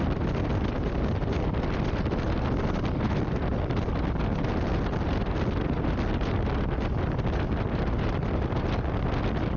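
Royal Enfield Meteor 350's single-cylinder engine cruising at a steady speed, largely buried under constant wind rushing over the microphone.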